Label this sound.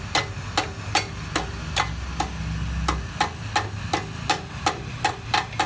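hammer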